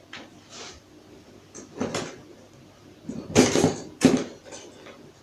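Light knocks and clatters of a rabbit's feeder and salt lick being handled and taken out of a wire cage with a plastic base, the loudest two close together about three and a half seconds in.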